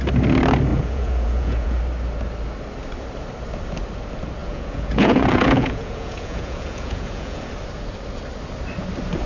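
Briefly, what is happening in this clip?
Water running steadily across a washed-out asphalt road.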